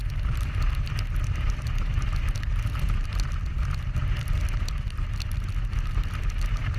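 Motorcycle riding at speed on a wet road in the rain: a steady low rumble of engine and riding noise, with many small ticks of raindrops striking the camera.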